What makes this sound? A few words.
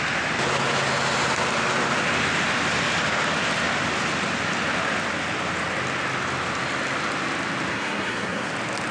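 rain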